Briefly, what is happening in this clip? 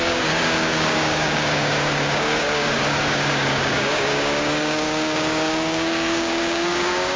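Sport motorcycle engine heard on board at track speed, its pitch climbing through the revs and dropping at each gear change.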